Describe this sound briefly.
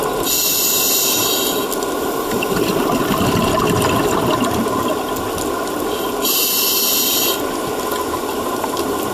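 Scuba diver breathing through a regulator underwater.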